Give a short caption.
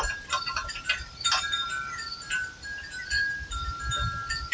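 Light metallic clicks and clinks of small-engine carburetor parts being handled.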